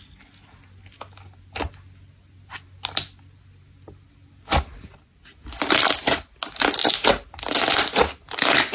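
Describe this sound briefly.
Slime being kneaded and stretched by hand. A few faint clicks come first.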